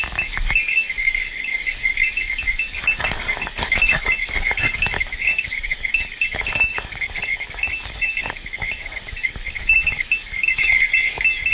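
A steady chorus of short, high, repeated chirping calls from small animals, with scattered clicks and knocks.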